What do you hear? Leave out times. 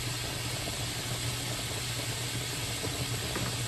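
Steady hiss of stovetop cooking: a pot of penne at a rolling boil, with a batch of chicken frying in oil alongside.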